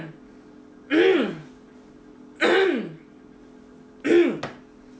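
A woman gagging four times, short retching 'bleh' sounds about a second and a half apart, each dropping in pitch, at the smell of sweaty feet held to her nose.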